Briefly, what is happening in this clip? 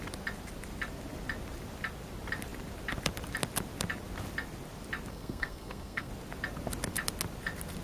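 Chinese dwarf hamster chewing a crisp green leaf.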